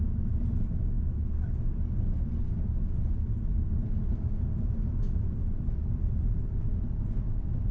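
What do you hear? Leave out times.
Diesel route bus under way, heard from the front of the cabin: a steady low engine rumble with road noise, and scattered faint ticks or rattles throughout.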